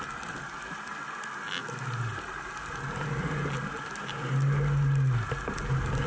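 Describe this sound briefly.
Underwater noise picked up by a submerged camera.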